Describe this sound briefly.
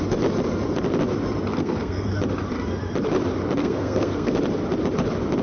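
Aerial fireworks barrage: many shells bursting in quick succession, a dense, continuous crackling and banging without a break.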